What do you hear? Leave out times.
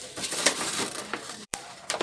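Cardboard and styrofoam packaging handled by hand: boxes rubbing and scraping as they are slid apart and opened.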